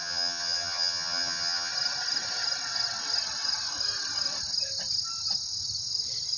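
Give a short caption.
Crickets and other insects trilling steadily in a high, finely pulsing drone.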